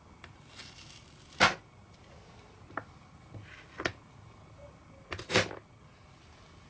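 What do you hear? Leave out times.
Kitchen knife cutting through a carrot slice and striking a plastic cutting board.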